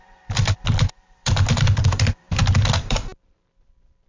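Typing on a computer keyboard in several quick flurries of keystrokes, the last two longest, stopping a little over three seconds in.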